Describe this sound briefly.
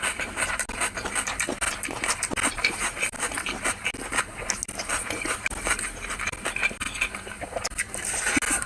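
Close-miked chewing and wet mouth noises of someone eating rice and chicken curry, with the squish of fingers mixing rice and curry on the plate, a steady stream of small wet clicks and crackles.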